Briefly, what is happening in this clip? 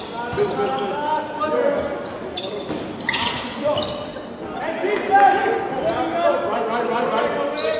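Basketball game court sound in a gym hall: a ball bouncing on the hardwood floor with repeated sharp knocks, and indistinct voices of players and spectators echoing in the hall.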